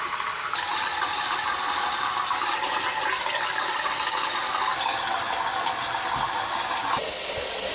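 Tap water running steadily into a bathroom sink, its flow shifting slightly about half a second in and again near the end.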